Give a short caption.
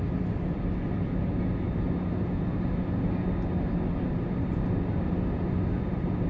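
Steady airliner engine drone heard from inside the passenger cabin: a dense, even rush with a low hum underneath.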